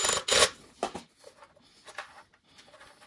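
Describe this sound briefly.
Hands working cables into plastic clips on an electric unicycle's shell.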